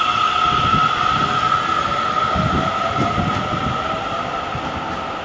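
Seibu 30000-series electric train accelerating away from the platform, its VVVF inverter traction motors giving a steady high whine while a second, lower whine rises in pitch, over the low rumble of wheels on rail. The steady whine fades out shortly before the end.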